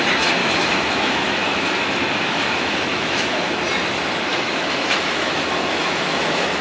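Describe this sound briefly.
A long freight train of tank-container flats and covered steel-coil wagons rolling past, a continuous rumble of wagon wheels on rail with scattered clicks.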